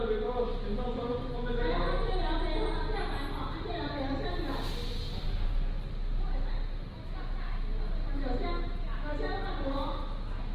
新營客運新營站, Xinying Dist. - In the lobby of the passenger station
At the passenger terminal, Traffic sound, Station broadcasting
Xinying District, Tainan City, Taiwan, 31 January, 15:27